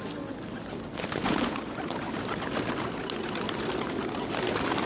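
Pigeons cooing faintly, with a short rustling burst about a second in.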